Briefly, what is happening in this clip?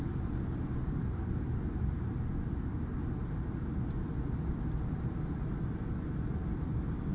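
Car driving at highway speed, heard from inside the cabin: a steady low rumble of tyre, road and engine noise.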